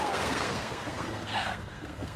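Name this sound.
water splashing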